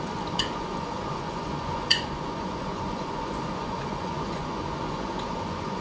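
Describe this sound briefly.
Cutlery clinking against a plate during a meal: two single clinks early.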